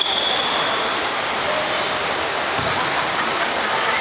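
Steady hubbub of a large sports hall: crowd and officials' chatter mixed together and echoing. Just after the start a single high, steady tone sounds for about a second.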